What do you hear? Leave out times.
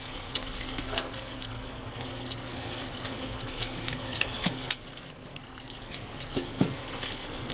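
Tap water running into a stainless steel sink over a bathing parrot, with frequent sharp splashes and patters as the bird flaps its wet wings in the stream.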